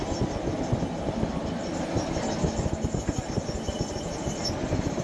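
Car tyres rumbling and clattering over the steel deck of a truss bridge, heard from inside the car as a dense stream of irregular low knocks and rattles.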